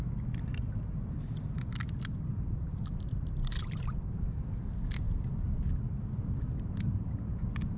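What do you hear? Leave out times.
Knife cutting into a pompano, making many short wet squishing and crunching scrapes as it works through flesh and bone along the backbone, over a steady low rumble.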